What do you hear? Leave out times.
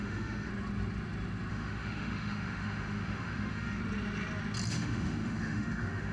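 Race car engines idling while stationary, a steady low rumble.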